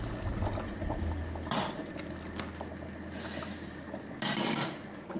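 Hot water poured from a glass bowl into a stainless steel pot of simmering tomato and lamb stew, with the stew bubbling. A click, then a sharp metal clatter of kitchenware against the pot about four and a half seconds in, the loudest sound.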